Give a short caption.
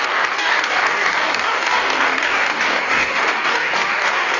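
An audience clapping loudly and steadily.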